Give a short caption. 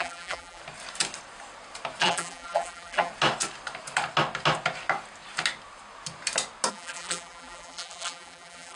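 Silicone spatula stirring thick chocolate ganache in a stainless steel saucepan, with irregular knocks and scrapes against the pan.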